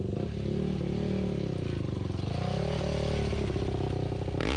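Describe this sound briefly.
Sport quad bike (ATV) engine being ridden on dirt, its pitch rising and falling with the throttle.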